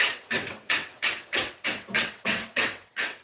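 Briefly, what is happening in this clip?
Scraping strokes of a hand tool over a floor being tiled, rubbing across tile and mortar.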